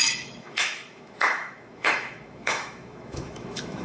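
A series of six sharp taps, spaced roughly half a second apart and stopping about two-thirds of the way through. The first tap has a brief ringing tone.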